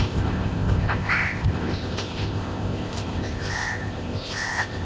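Crows cawing a few times, short separate calls over a steady low outdoor rumble.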